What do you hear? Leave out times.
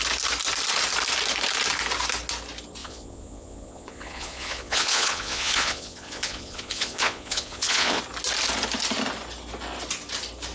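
Plastic shredded-cheese bag crinkling as cheese is shaken out of it.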